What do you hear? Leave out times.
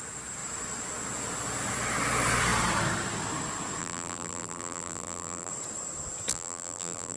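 Steady high-pitched insect drone.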